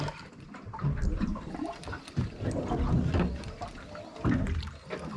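Water lapping and gurgling against the hull of a small drifting boat, uneven in level, with scattered small knocks and clicks.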